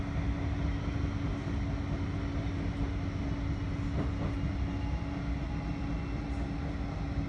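Bombardier Flexity 2 tram running, heard from inside the passenger saloon: a steady low rumble with a constant hum, a faint whine that sinks slowly in pitch in the second half, and a faint knock near the start and another about halfway.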